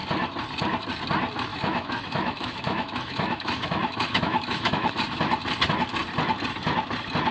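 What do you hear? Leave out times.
Old Ruston horizontal single-cylinder diesel engine running steadily, with a fast, even mechanical clatter from the engine and the belt-driven flour mill.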